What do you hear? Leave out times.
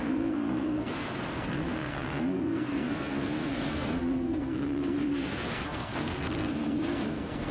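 Motocross bike engine running hard, heard from a camera mounted on the bike, its pitch rising and falling over and over as the rider works the throttle around the dirt track, with wind noise over the microphone.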